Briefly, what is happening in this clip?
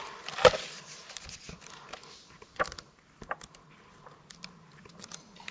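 Footsteps in a small room.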